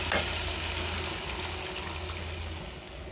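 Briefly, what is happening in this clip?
Water poured from a jug into a wok of frying chicken, potatoes and spice paste. The pour is a steady rush.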